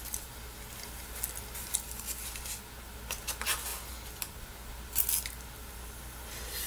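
Eating out of a white foam takeout container: faint, scattered clicks and scrapes of a utensil against the container, with chewing, over a steady low hum.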